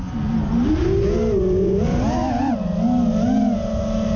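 FPV quadcopter's motors and 3.5-inch propellers whining, the pitch rising about a second in, wavering up and down with the throttle, then steadying. A low rumble of wind on the onboard camera's microphone runs underneath.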